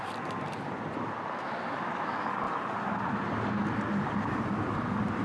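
A car running nearby, a steady engine-and-tyre noise that grows slowly louder toward the middle and then eases off.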